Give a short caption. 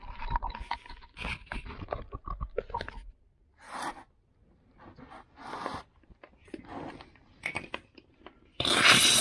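Scattered short rustles and knocks of handling.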